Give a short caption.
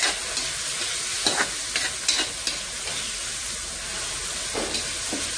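Freshly added chopped tomatoes and onions sizzling in butter and oil in a metal wok, with a metal spoon scraping and clinking against the wok as they are stirred. The clinks come irregularly over a steady sizzle.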